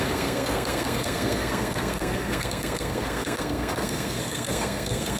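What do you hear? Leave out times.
HO scale model train running on its track: a light rolling rattle with many small clicks from the wheels.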